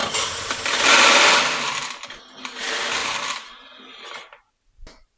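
Soybeans being poured into the hopper of a portable grain moisture tester, rattling in three pours. The first is the longest and loudest, and a single click comes near the end.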